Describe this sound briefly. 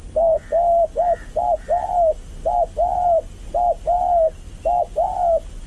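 Spotted doves cooing.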